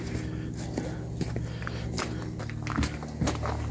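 Footsteps of a person walking on an earth path covered with fallen leaves, roughly two steps a second.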